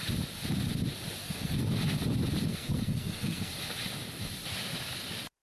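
Spattering natrocarbonatite lava at an erupting vent: irregular low rumbles and sloshing surges, over a steady faint hiss. The sound cuts out abruptly just before the end.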